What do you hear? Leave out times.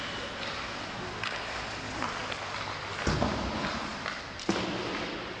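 Ice hockey warmup: pucks cracking off sticks and banging into the boards and glass, scattered irregular knocks, over the scrape and hiss of skates on the ice.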